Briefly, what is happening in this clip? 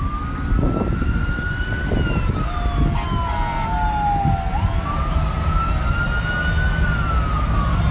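An emergency vehicle's siren wailing.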